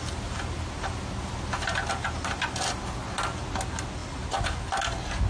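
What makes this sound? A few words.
puppy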